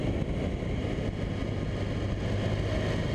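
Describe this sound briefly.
Motorcycle engine running steadily at a cruise while climbing, its note shifting a little in pitch now and then, with wind rushing over a microphone mounted on the bike.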